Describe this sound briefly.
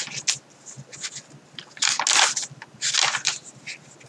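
Coffee-dyed paper pages of a handmade journal being turned and handled, with crisp rustles and flaps.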